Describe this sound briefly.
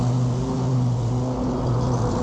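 Scag Tiger Cat zero-turn mower's 27 hp Kohler Command V-twin engine running steadily while mowing.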